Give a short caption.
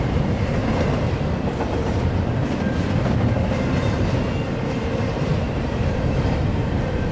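Loaded double-stack intermodal container cars of a freight train rolling past, a steady rumble with the clickety-clack of steel wheels on the rails.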